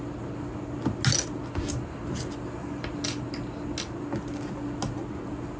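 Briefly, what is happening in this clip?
Plastic keycaps on a Lenovo Legion 9i laptop keyboard clicking as they are pried up with a thin metal tool: a string of irregular sharp clicks.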